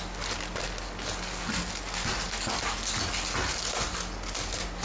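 Packaging crinkling and tearing as a small packet is picked open by hand, in irregular rustles with a sharp click about four seconds in.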